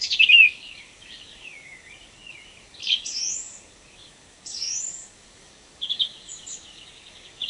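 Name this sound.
bird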